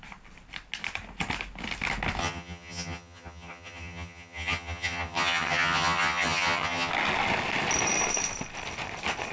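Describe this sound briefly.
A plastic bag of dry cat food crinkles and rustles as it is opened and handled.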